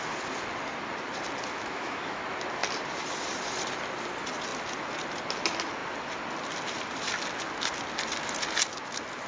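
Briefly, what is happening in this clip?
Tent fabric rustling, with light clicks and taps as the tent's walls and straps are handled, over a steady hiss.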